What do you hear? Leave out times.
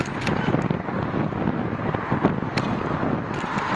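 Wind rushing over the microphone of a handlebar-mounted camera on a moving bicycle, with about ten irregular sharp knocks and rattles as the bike rolls over cracked asphalt.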